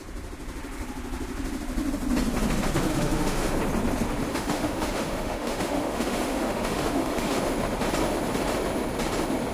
Recording with a Tascam DR-05
on June 27th, 2021 between Bad Doberan and Heiligendamm